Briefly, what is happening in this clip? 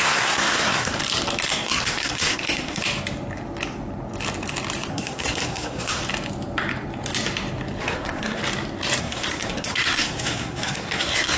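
Packaging being handled and opened.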